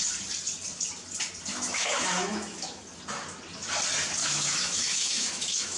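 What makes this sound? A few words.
pouring water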